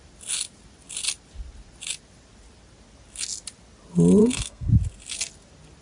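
Scissors snipping the hair off a weave track: quiet, short snips at irregular intervals, about six in all. About three and a half seconds in there is a brief hum-like vocal sound, followed by a soft low thump.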